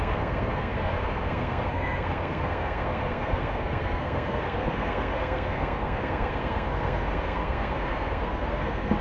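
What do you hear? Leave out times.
Passenger train coach running along the track, heard from its open doorway: a steady rumble of wheels on rails with rushing air.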